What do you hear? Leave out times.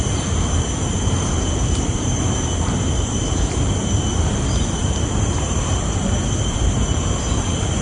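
Steady chorus of insects in tropical garden vegetation: several high, continuous shrill tones held without a break, over a low background rumble.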